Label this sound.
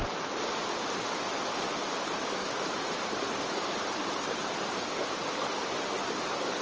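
stream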